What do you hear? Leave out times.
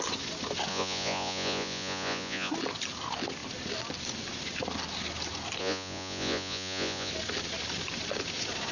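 Eating sounds close to the microphone: a plastic fork clicking and scraping in a plastic food container, with biting and chewing.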